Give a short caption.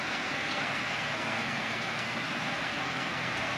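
Steady hum of distant road traffic, even throughout with no distinct events.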